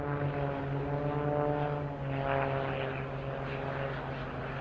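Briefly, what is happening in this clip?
Extra 300 aerobatic monoplanes flying past, their propeller and six-cylinder piston engines running at high power.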